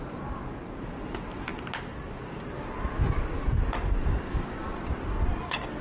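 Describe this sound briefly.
Sharp plastic clicks and snaps as the back cover of a small mobile phone is prised off.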